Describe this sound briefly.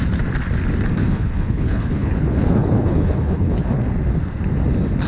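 Wind buffeting the microphone of an action camera on a mountain bike rolling fast downhill over asphalt, with the tyres rumbling.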